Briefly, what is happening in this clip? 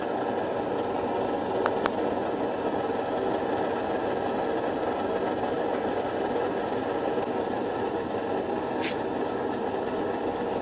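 MSR DragonFly pressurised liquid-fuel stove burning steadily under a pot, giving an even rushing burner noise.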